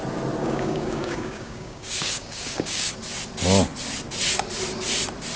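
A paintbrush stroking a coating onto bare pine boards: the bristles scrape back and forth in quick, even strokes, about two to three a second, starting about two seconds in. A short low pitched sound comes near the middle, and before the strokes there is a steady low hum.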